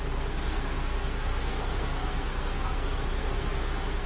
from/behind window, Mladinska, Maribor, Slovenia - from/behind window
hydraulic lift and workers - coordinating the action of lifting up big glass wall